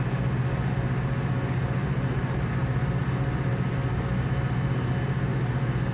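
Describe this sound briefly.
Caltrain EMD F40PH diesel locomotive standing at the platform, its engine running with a steady loud drone.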